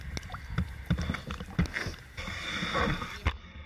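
Water sloshing and knocking against the hull of a small boat, with irregular low rumbles and a few sharp knocks, the loudest near the end. A short laugh comes in just before the end.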